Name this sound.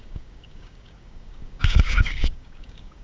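water splash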